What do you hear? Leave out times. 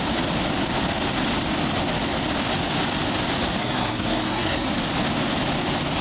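Dam bypass outlet discharging.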